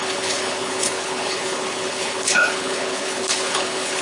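Kitchen scissors snipping fully cooked chicken breast strips: a few faint, widely spaced clicks of the blades closing.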